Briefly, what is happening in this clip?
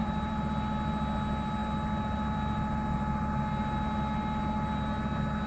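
A steady hum with a few constant whining tones above it, unchanging throughout.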